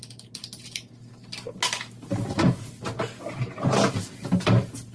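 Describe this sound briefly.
A small cardboard box and a cream-eyeshadow pot being unpacked and opened by hand.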